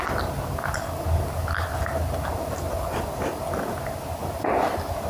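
Golden retriever puppy mouthing and chewing at an adult golden retriever's face. There are soft scattered clicks, then two louder sharp sounds about a second apart near the end, over a faint steady hum.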